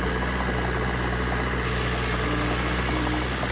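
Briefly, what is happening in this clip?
Diesel engine of a Komatsu bulldozer running steadily.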